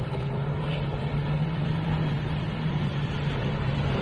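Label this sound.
motor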